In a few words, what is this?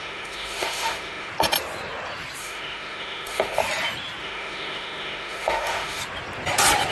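knife chopping, frying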